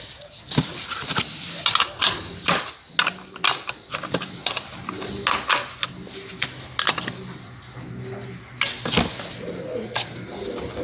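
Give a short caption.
Saw chain on a Stihl MS 500i being pulled by hand around the guide bar: irregular metallic clicks and rattles of the chain links.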